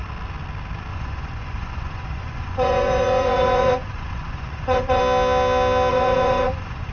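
Army truck engine idling with a steady low rumble while its horn sounds twice: a blast of about a second, then a brief toot running straight into a longer blast of nearly two seconds.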